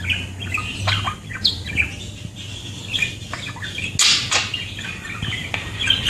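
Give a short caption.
Budgerigar chirping and chattering softly in a near-continuous stream of quick, short notes, with a few sharper, louder chirps scattered through.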